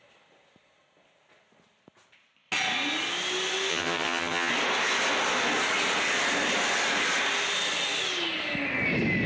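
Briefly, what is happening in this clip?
Stainless-steel electric hand dryer. A falling motor whine dies away.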